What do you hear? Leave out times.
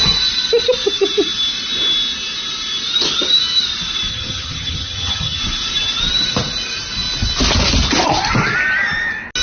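Small electric motor and spinning rotor blades of a Marvel Black Panther levitating flying toy, a high buzzing whine whose pitch steps up and down as the motor speeds up and slows.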